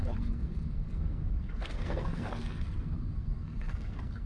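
Water lapping against a bass boat with wind rumbling on the microphone. About two seconds in there is a burst of splashing as a hooked largemouth bass thrashes at the surface beside the boat.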